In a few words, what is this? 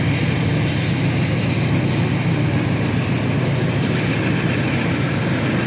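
freight train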